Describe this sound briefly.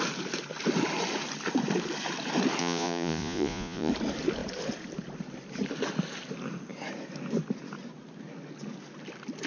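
Hooked coho salmon thrashing at the surface close to shore, with irregular splashes of water.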